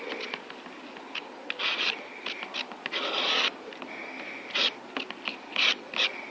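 A putty knife scraping and smearing body filler across cardboard while mixing it, in short irregular strokes, with one longer scrape about three seconds in.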